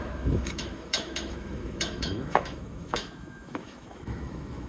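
A series of sharp clicks and knocks, about nine spread irregularly over five seconds, over a low background hum.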